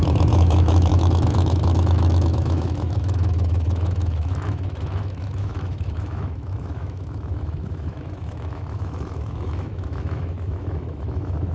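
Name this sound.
race car engine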